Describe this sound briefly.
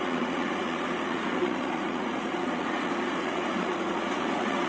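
Caterpillar tracked excavator's diesel engine running steadily.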